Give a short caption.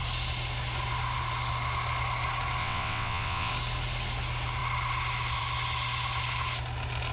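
Bench-top belt sander running steadily while a thin wooden strip is held against the belt to ease its edges.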